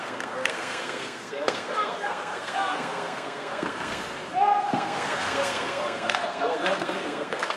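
Spectators' voices in a sparse ice hockey arena, with a raised call a little past halfway, over sharp clacks from play on the ice.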